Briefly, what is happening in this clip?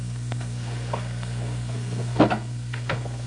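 A wooden desk drawer being handled.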